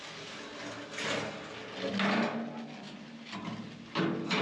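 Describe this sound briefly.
A loaded steel wheelbarrow being tipped to dump fill sand.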